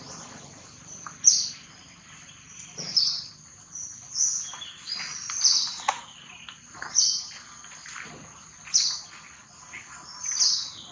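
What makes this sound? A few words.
bird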